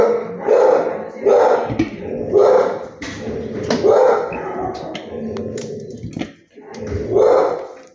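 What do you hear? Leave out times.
A dog barking in a shelter kennel.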